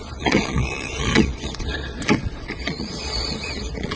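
Footsteps in grass, three steps at a slow walking pace in the first two and a half seconds.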